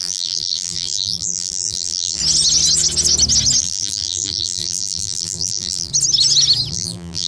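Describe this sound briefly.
Sunbirds chirping and twittering in a dense, continuous stream of rapid high-pitched notes.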